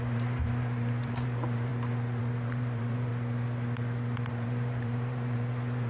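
Steady low hum with a soft knock under half a second in and a few light clicks, the sharpest two close together about three and a half seconds in.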